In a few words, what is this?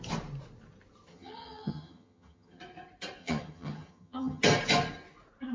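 microwave oven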